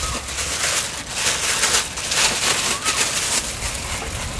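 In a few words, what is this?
plastic glove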